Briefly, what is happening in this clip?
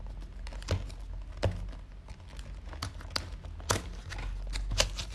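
Cardboard product box being handled and opened: rustling of the flaps and packaging, with scattered sharp taps and clicks.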